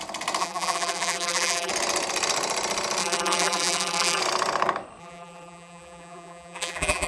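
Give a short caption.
A bowl gouge held in a sharpening jig is ground on a bench grinder wheel.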